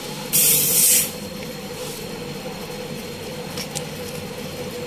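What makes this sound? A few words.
gas leak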